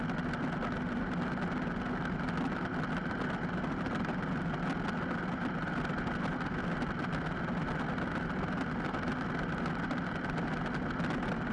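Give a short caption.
Tractor engine running steadily as the tractor drives along the road, an even drone that holds nearly the same pitch throughout.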